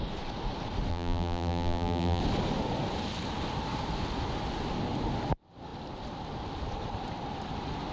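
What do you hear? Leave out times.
Steady rush of whitewater rapids with wind on the microphone.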